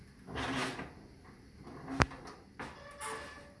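Metal front cover of a gas fireplace rattling and scraping as it is gripped and tugged to be lifted off, with one sharp click about two seconds in.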